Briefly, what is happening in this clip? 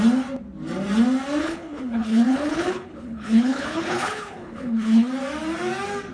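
Oreste Berta V8 racing engine on an engine dynamometer.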